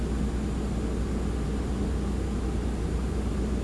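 Steady low hum and hiss of the International Space Station's cabin background, the ventilation and equipment fans, carried over the live space-to-ground audio feed.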